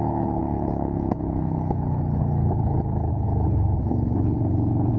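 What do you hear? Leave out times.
Motorcycle engines running at cruising speed in a group ride, heard from among the bikes with steady road and wind noise.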